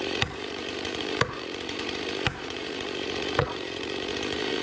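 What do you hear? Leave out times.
Chainsaw cutting steadily under load through a Norfolk pine trunk.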